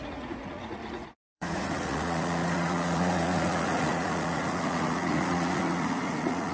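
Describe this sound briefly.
Diesel dump trucks running while tipping their beds, in two clips. In the first the engine pitch wavers up and down.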